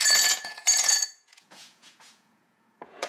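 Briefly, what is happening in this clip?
Tableware being set out.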